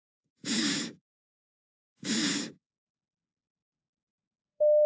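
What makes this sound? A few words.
voice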